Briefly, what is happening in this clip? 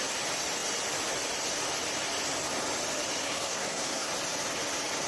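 Homemade turbo stove (a barrel stove fitted with a turbocharger) running with a steady, loud rushing hiss like a small jet engine.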